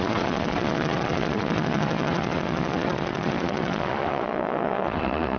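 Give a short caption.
AH-1S Cobra attack helicopter's chin-turret gun firing a long, very rapid burst, with the helicopter's rotor and engine running underneath.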